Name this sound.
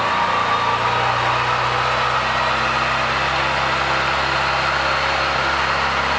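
motorcycle engine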